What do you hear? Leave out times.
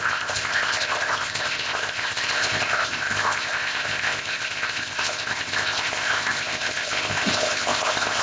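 Belyashi, meat-filled yeast-dough pies, sizzling and crackling as they deep-fry in hot vegetable oil in a pan.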